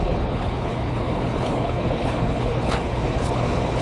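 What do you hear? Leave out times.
Air-conditioning system running: a steady mechanical hum and rush of air.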